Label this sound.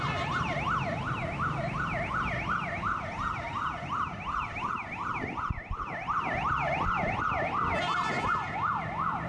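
siren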